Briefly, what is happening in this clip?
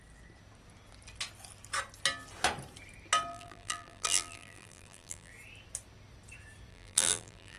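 Clinks and scrapes of metal cutlery and cookware: a fork against a plate and knocks on a metal pot, a dozen or so sharp clinks, some ringing briefly.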